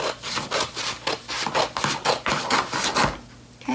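Scissors cutting through construction paper in a quick run of snips, stopping about three seconds in.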